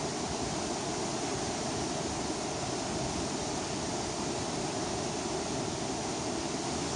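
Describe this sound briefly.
Small waterfall pouring into a shallow pool: a steady, unbroken rush of falling water.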